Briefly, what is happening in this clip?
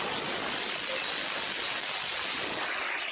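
Malachite DSP SDR receiver giving steady band noise on 160 m with no station audible.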